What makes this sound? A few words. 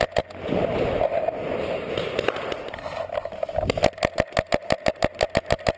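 paintball marker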